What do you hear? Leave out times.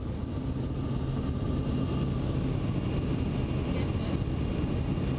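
Light aircraft's engine and propeller droning steadily, heard from inside the cabin.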